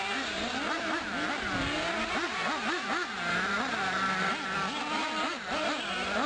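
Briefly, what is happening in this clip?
Nitro-powered 1/8-scale RC short course trucks (Team Associated SC8s) racing, their small glow-fuel engines whining high and revving up and down constantly as they accelerate and back off around the track. Several trucks are heard at once, their pitches overlapping.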